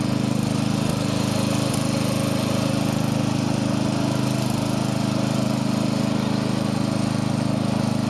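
Riding lawn mower's engine running steadily as the mower drives along, an even drone that holds the same pitch and level throughout.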